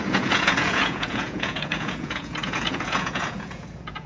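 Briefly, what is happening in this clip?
Plastic shopping cart being pushed over a hard store floor, its casters rattling continuously.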